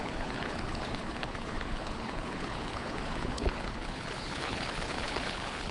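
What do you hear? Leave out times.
Heavy rain falling steadily, with scattered single drop ticks.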